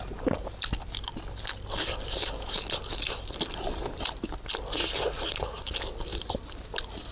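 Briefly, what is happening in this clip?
A man chewing rice and buffalo innards curry, a dense run of wet smacking and crunching clicks from his mouth.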